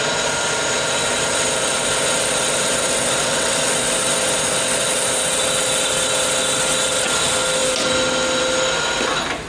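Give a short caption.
Small lathe running while a CBN insert turns a tungsten carbide shank.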